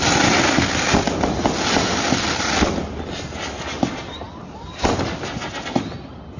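Consumer aerial fireworks going off. For about three seconds there is a dense run of crackling and popping, then a string of separate louder bangs about a second apart as the shells burst.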